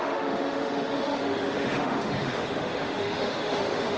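Steady hubbub of a crowd of people talking and moving about in a busy hall, with a brief pitched sound rising above it at the start.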